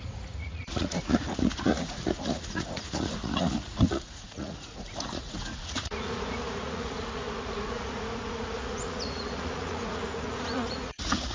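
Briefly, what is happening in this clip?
Farmyard animal sounds from pigs and a Muscovy duck, spread over several spliced shots.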